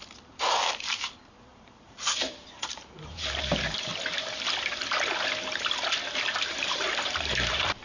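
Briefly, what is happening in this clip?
A few knocks and rustles as napa cabbage leaves are handled.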